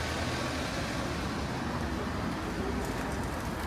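Van driving past close by, its engine running over the steady noise of street traffic.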